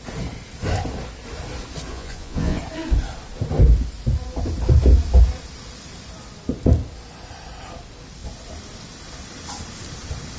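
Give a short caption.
Dry wood shavings rustling as they are handled and pushed around a glowing ember of charred punk wood.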